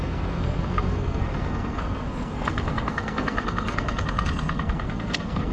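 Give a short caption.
Street noise heard from a moving bicycle: a steady rush of road noise with low rumbling from motor traffic that swells and fades.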